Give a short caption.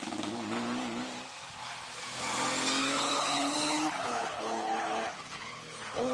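Rally cars at full race pace in a series of short passes, engines revving hard, their pitch climbing and dropping through gear changes and braking.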